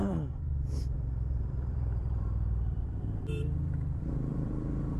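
Royal Enfield Continental GT 650's parallel-twin engine running steadily while riding on the road, with a short horn beep about three and a half seconds in.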